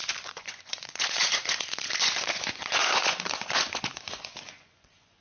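Foil wrapper of a Yu-Gi-Oh booster pack crinkling as it is handled and torn open, with the stack of cards being slid out of it. The crackling is loudest in the middle and fades out about four and a half seconds in.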